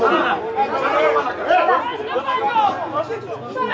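Several people's voices talking and calling out over one another, a loud stretch of overlapping chatter.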